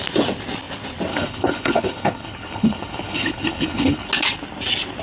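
Wooden spatula stirring a thick, sticky mix of ground roasted pearl millet and peanuts in jaggery syrup in a metal kadai, with scattered scrapes and light knocks of the spatula against the pan; the syrup has boiled down. A sharp knock comes just after the start and a few louder ones about four seconds in.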